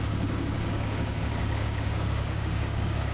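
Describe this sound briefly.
Universal U445 DT tractor's four-cylinder diesel engine running steadily, heard from inside the cab.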